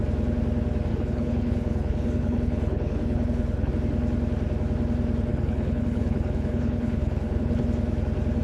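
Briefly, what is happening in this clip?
Electrolux top-loading washing machine on its spin cycle, drum and agitator spinning a load of sneakers.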